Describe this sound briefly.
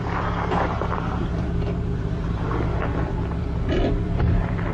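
Off-road vehicle's engine running with a steady low drone, over scattered clicks, creaks and knocks as it moves over a rough trail.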